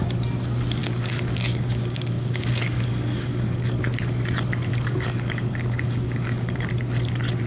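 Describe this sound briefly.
Siamese cat chewing and biting pieces of watermelon, making irregular runs of small wet clicks, over a steady low hum.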